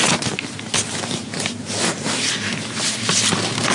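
Paper rustling and crinkling, a scatter of short crackles, as a Lego instruction manual is handled and leafed through.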